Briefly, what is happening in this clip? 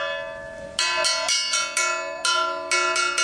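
A copper World War II shell casing, slit with a hacksaw, struck again and again with a pencil in an irregular rhythm, each strike ringing out in bell-like metallic tones. Under the strikes runs a steady held note, sung into the small hole in the casing.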